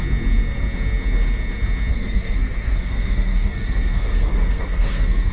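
Hankai Tramway streetcar heard from inside the car: a steady low rumble with a constant thin high electrical whine over it.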